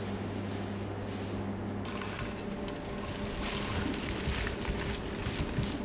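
A low steady hum for about two seconds, then rustling of straw bedding with scattered small clicks as domestic rabbits shuffle close by.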